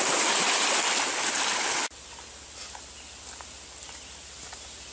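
Steady rushing noise at the lakeshore that cuts off suddenly about two seconds in. Faint scattered footsteps of a backpacker on a leaf-covered dirt trail follow.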